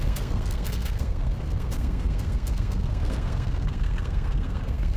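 Deep, continuous earthquake rumble of strong ground shaking, with scattered rattling cracks and clatter over it, most frequent in the first couple of seconds.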